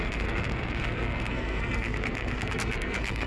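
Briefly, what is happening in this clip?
Car driving at speed heard from inside the cabin: a steady engine and road rumble with rapid, irregular ticking on top.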